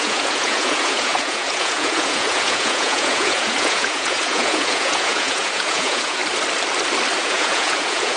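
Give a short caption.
Steady rush of running water, as of a stream, unchanging throughout.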